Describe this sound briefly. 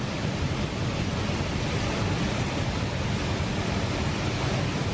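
Waterfall pouring over rock ledges into a plunge pool: a steady, full rushing of water with a deep low rumble.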